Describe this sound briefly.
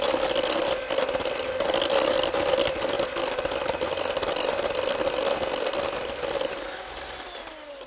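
Electric hand mixer running steadily, its beaters whisking eggs into creamed butter in a glass bowl.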